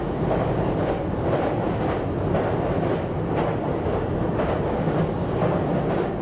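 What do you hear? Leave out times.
Cabin noise of a JR E233 series 2000 electric commuter train running at speed: a steady rumble of wheels on rails, getting slightly louder.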